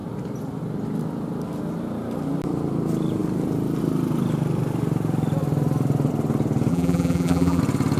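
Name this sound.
motorcycle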